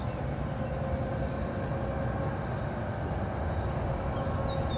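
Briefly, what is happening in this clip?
Low, steady rumble of heavy vehicles crawling closer: the diesel engine of a semi tractor pulling an oversize load, with its pilot truck leading.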